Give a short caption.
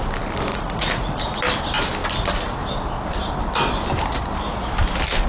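A plastic soft-bait bag being torn and worked open by hand, giving a string of irregular crinkles and sharp clicks.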